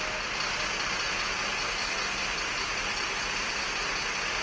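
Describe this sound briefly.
Large diesel coach engine idling steadily with a low, even rumble.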